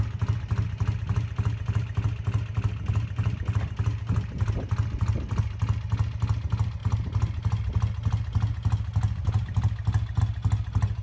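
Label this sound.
motorcycle engine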